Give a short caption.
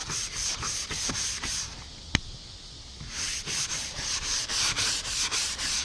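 A stiff plastic scrub brush scrubbing a fiberglass boat deck sprinkled with Bar Keepers Friend cleansing powder, in quick back-and-forth strokes.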